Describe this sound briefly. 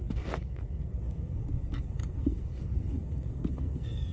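Scattered light clicks and knocks of a plastic ATV airbox being handled while its air filter is worked loose by hand, over a steady low rumble.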